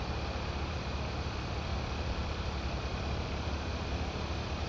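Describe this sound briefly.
A steady low rumble of background noise.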